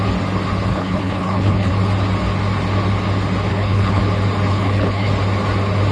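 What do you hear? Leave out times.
Early-1970s V-Zug Adora 4 front-loading washing machine running its wash, the drum turning the laundry through the water with a steady motor hum.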